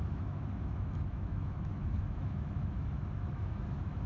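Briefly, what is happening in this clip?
Jaguar XJS cruising at steady highway speed, heard from inside the cabin: a steady low drone of engine and road noise.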